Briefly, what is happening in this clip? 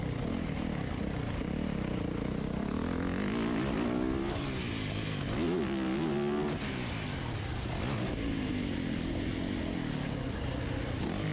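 Motocross bike engine close to the microphone, revving up and down through the gears as the bike is ridden hard around a dirt track, with the pitch rising and falling again and again.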